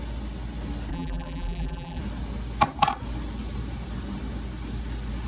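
Dishwasher running with a steady low rumble and wash noise, with two quick clinks about two and a half seconds in.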